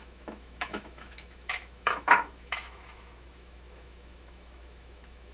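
A quick run of light clicks and knocks from hands working a screwdriver and power cord against the wooden cabinet of a record player. The loudest is a pair of knocks about two seconds in. After that only a low steady hum is left.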